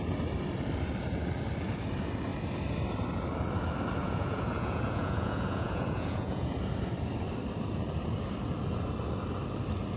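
Gas torch burner firing continuously into a large balloon to fill it with hot air, a loud steady rushing noise.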